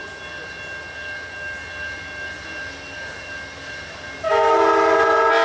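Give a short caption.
Locomotive air horn sounding several notes at once.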